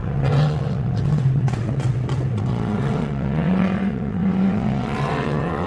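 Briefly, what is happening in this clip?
Sports car engines accelerating hard, revving up through the gears: the engine note climbs in pitch again and again and drops back at each shift.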